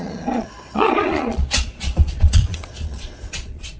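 A dog vocalising in two short calls, the second falling in pitch about a second in. A few dull low thumps follow about two seconds in.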